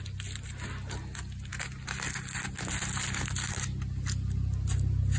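Reversible flip sequins on a purse rustling and clicking faintly as a thumb brushes them over: a soft crackle of many small ticks, busier from about one and a half seconds in.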